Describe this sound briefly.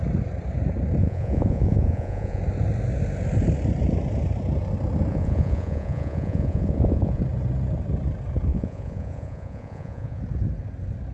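Off-road 4x4 engines revving and working hard as the vehicles climb and drive through loose sand.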